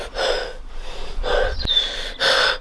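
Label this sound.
breathing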